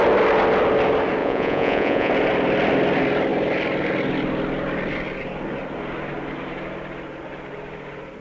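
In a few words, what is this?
helicopter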